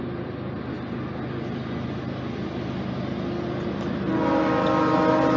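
Low rumble of an approaching freight train, then the locomotive's air horn sounds a steady multi-note chord from about four and a half seconds in.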